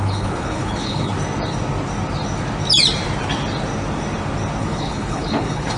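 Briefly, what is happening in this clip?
Rose-ringed parakeets giving short, shrill, falling screeches.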